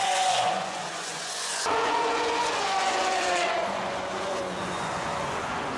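Two supercars passing at speed, one after the other with a cut between: first a Lamborghini Aventador SVJ's V12, then a red Ferrari. Each engine note falls in pitch as the car goes by.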